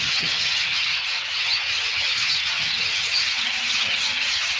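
A flock of budgerigars chattering together, a dense steady warble with a few sharper chirps standing out.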